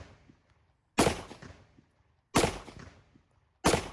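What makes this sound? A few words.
pistol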